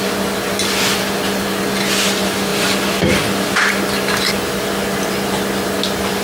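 Kitchen prep sounds: scattered clinks and knocks of dishes and utensils, the loudest a few in quick succession about halfway through, over a faint steady low hum.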